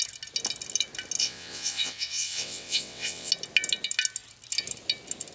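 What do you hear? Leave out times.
Wok smoking hot over a wood fire, sizzling and crackling.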